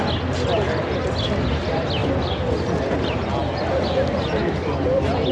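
Indistinct chatter of people talking in the background, with footsteps on gritty pavement at about two steps a second.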